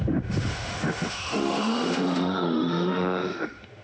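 A short call at the start, then a boy's low, drawn-out groan with a rasping edge, about two seconds long, beginning about one and a half seconds in.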